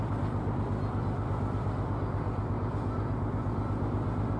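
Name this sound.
ship engine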